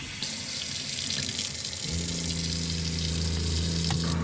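Water running from a stainless pull-down kitchen faucet into a deep stainless steel sink. About two seconds in a steady low hum joins, the RV's water pump running.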